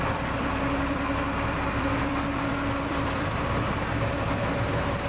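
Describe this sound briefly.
Muddy water gushing at full flow from a 4-inch solar-pumped pipe outlet and splashing into a flooded pool: a steady rushing splash, with a steady hum underneath.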